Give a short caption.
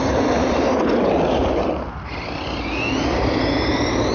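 Tamiya Twin Detonator RC car with two brushless motors running on tarmac: a high-pitched electric motor whine rising and falling with the throttle over a rushing noise.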